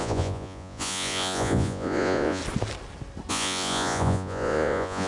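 A man breathing hard while exercising. Forceful exhales start sharply about half a second in and again about three seconds in, with quieter breaths in between.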